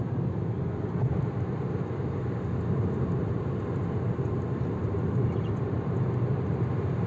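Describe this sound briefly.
Steady road and engine rumble heard from inside a moving car's cabin at highway speed, with a few faint knocks.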